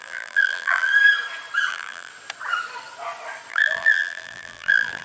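Boar-hunting dogs yelping in a run of high, drawn-out calls, roughly one a second.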